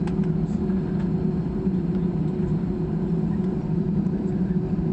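Steady cabin drone of an Airbus A320-family jet airliner taxiing after landing, heard from inside the cabin: a low rumble of the jet engines and airframe with a steady hum above it.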